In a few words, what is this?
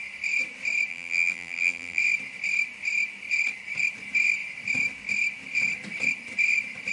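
cricket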